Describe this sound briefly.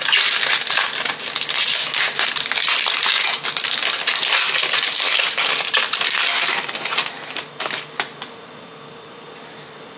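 A foil trading-card pack wrapper crinkling and tearing as it is opened.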